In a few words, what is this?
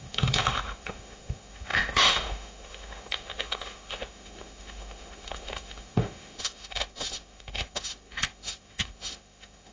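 cordless drill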